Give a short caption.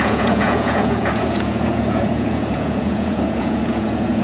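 Steady low hum of a superyacht's engines running slowly as she manoeuvres astern into a berth, with some faint clicks over it.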